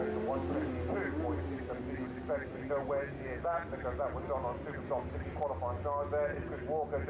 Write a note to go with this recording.
BSB 1998 ... Superbikes ... Race 1 ... commentary ... one point stereo mic to minidisk ... almost the full race distance ... time is optional ...